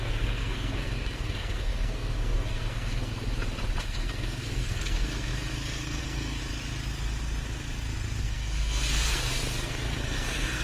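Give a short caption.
ATV engine running as the quad is ridden along a dirt trail, its pitch rising and falling with the throttle. Stretches of rushing hiss come and go over the engine drone.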